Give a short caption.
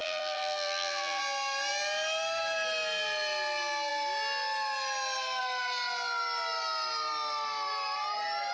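Sirens of several Isuzu fire engines wailing together, each rising and falling in pitch out of step with the others, so the wails overlap and cross.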